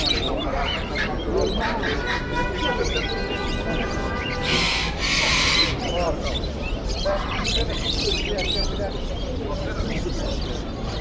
Largo Amor de Perdição, Porto, Portugal - Bird market on Sundays
22 March 2015, 12:15